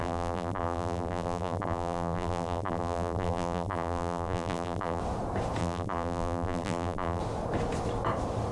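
Craftsman aluminum floor jack being pumped by its long handle to lift a car, a short click at each stroke about once a second.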